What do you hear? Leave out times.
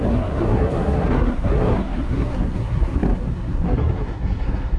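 Heavy wind buffeting on a mountain bike's camera microphone during a fast descent on a dirt trail, with scattered clatter from the bike and tyres over the ground.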